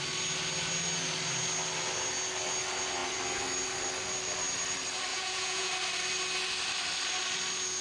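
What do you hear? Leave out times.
Align T-REX 450SE v2 electric RC helicopter in flight: a steady high motor and gear whine with rotor noise.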